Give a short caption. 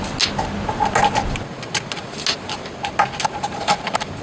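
Phillips screwdriver undoing the screws of a KitchenAid stand mixer's aluminium gear case: faint, scattered light clicks and ticks.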